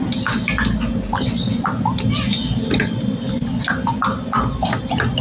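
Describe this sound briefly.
Cooking oil pouring from a plastic bottle into a frying pan.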